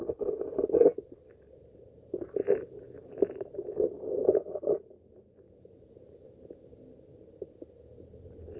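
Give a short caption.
Muffled, irregular underwater rumbling and surging from a phone's microphone held submerged on a selfie stick, with a few sharp knocks from handling.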